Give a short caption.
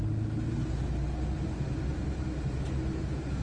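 Scania OmniTown bus heard from inside the saloon while under way: a steady low engine drone and road rumble, the engine note rising and falling with speed.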